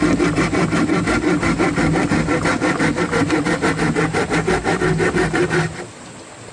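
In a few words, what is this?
hand saw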